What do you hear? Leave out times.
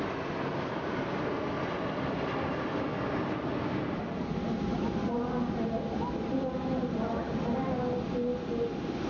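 Four GEnx-2B67 turbofans of a Boeing 747-8F running at taxi power, a loud, steady rushing whine.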